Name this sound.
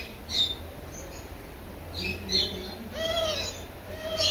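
bird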